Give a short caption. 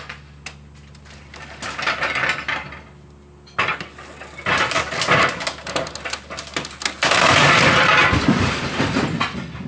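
Excavator demolishing a wooden house: several long bursts of cracking timber and crashing debris.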